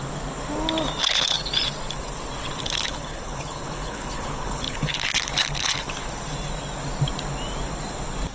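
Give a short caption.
Shallow river water sloshing and trickling.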